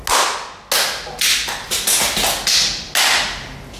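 About eight sharp, irregularly spaced hits, each trailing off over a fraction of a second; the one just after the start and the one about three seconds in are the loudest.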